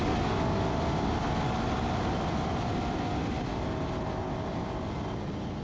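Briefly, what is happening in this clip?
Yamaha RD 250 two-stroke twin engine heard from onboard at racing speed, its pitch rising under acceleration and dropping back at gear changes.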